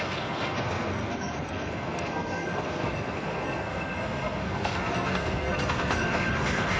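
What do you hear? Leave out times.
Freight train's covered hopper cars rolling past, with a steady rumble and wheels clacking over rail joints.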